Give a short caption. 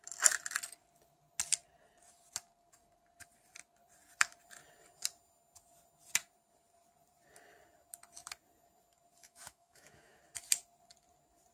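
Irregular sharp clicks and taps, about a dozen, with light rustling between them, from a metal-cased key-fob remote and a small receiver board being picked up and handled on a wooden table.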